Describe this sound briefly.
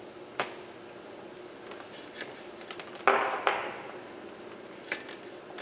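Sensor cables and their round metal multi-pin plugs being handled and laid out on a wooden workbench.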